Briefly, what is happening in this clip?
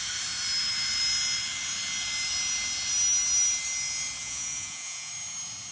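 Gulfstream business jet's turbofan engines running as it taxis: a rushing jet noise that swells and fades.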